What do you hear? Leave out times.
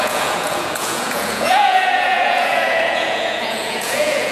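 Badminton doubles rally in a large hall: rackets striking a shuttlecock in sharp, echoing hits, with people's voices through much of the time.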